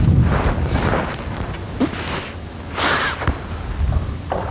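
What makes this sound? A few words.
paddle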